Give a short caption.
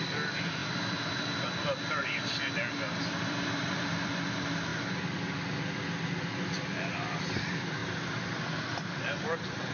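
VFD-driven water booster pump running steadily: a continuous mechanical drone with a thin, steady high whine over a low hum.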